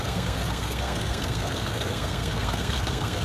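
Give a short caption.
Small waterfall of thin streams falling from a stone wall and splashing steadily into a pond.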